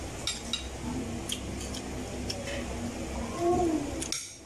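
Scattered light clicks and clinks of tableware at a meal: a fork and fingers against a plate. A brief soft voice comes in about three and a half seconds in.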